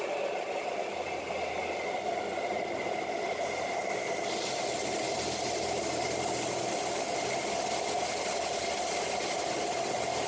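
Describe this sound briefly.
Cabin noise of a Kawasaki C151 metro train fitted with permanent-magnet synchronous traction motors, running between stations: a steady rumble and rolling noise.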